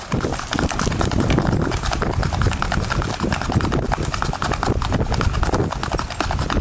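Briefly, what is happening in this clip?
Hooves of a ridden horse striking a gravel path in a rapid, even clip-clop as it gaits along, with a low rumble underneath.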